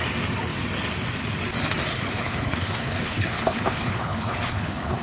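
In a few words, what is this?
frying food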